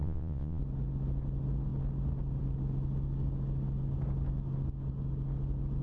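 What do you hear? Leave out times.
Robinson R44 helicopter in steady cruise, its engine and rotor making a constant low drone, heard from inside the cabin with the doors off.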